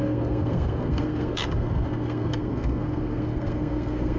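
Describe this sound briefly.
Bow-mounted electric trolling motor humming steadily under water and wind noise around a bass boat, with a few sharp clicks.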